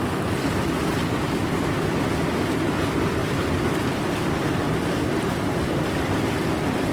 Soundscapes > Nature
Ambiance Hot Spring Furnas Caldeiras Loop Stereo 01
Hot Spring - Close/Medium Recording - Loop Recorded at Furnas (Caldeiras), São Miguel. Gear: Sony PCM D100.
bubblingwater, bubbling, hissing, caldeiras, environmental, azores, fieldrecording, vapor, thermal, furnas, saomiguel, nature, hotsteam, portugal, relaxation, boiling, hotspring, loop, water, natural, geothermal, stereo, soundscape, ambience, steam, outdoor